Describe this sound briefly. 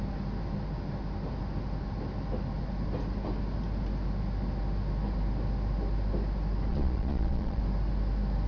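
A JR East 701 series electric train running, heard from inside the passenger car: a steady rumble with a faint motor hum.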